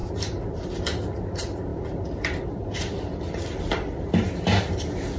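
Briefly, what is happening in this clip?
Small clicks and light rustling as a lip-liner pencil's plastic and cardboard packaging is handled and opened by hand.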